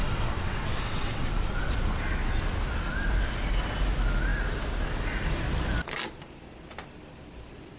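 Steady outdoor ambience with a low traffic rumble and a few faint high chirps. About five and a half seconds in it cuts to a much quieter room, marked by a sharp click and a fainter one a second later.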